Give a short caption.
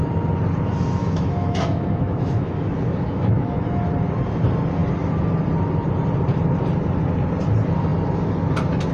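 Steady low hum of diesel train engines at a station platform, with scattered clicks and knocks.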